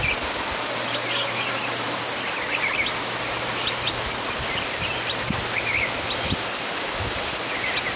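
Insects droning steadily in one high-pitched tone, with short chirps scattered through it.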